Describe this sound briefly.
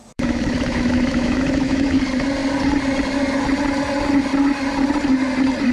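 Devastator tank chassis's gear motors whining and its treads rattling as it drives over grass, heard close from a camera mounted on the chassis. The whine rises and falls a little with speed.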